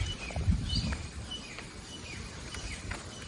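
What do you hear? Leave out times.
Small birds chirping and calling: short high chirps and quick downward-sliding whistles, scattered and overlapping.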